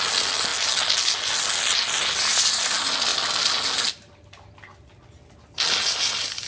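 Aerosol whipped cream can, charged with nitrous oxide, spraying: a long hiss of about four seconds, then a second, shorter spray of about a second near the end.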